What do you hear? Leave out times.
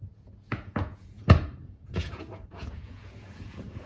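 Scattered light taps, clicks and soft knocks of an iPad in a folding cover and its Apple Pencil being handled on a desk.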